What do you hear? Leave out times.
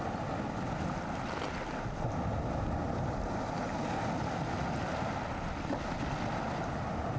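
Azov Sea surf: small waves breaking and washing up a beach of shells in a steady, continuous wash, with wind on the microphone.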